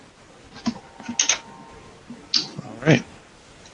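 A few faint, separate clicks in a quiet gap, spread over a drawn-out spoken 'all right'.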